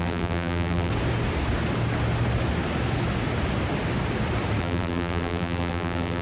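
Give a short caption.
Fast-flowing floodwater rushing along a flooded street, a steady rushing noise with no break.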